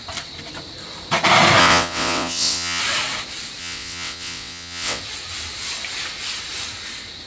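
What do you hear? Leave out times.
Electric mitre saw run up and cutting through a timber plank.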